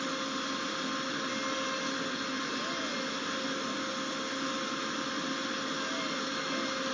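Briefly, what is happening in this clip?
CNC router at work on a wooden tray.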